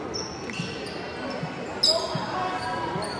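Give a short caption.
Basketball gym sound during a game: a ball bouncing on the hardwood court, several short high squeaks of sneakers, and spectators' voices echoing in the large hall.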